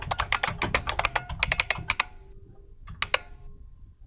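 Computer keyboard being typed on in a quick run of keystrokes for about two seconds, then a pause and two more clicks near the end.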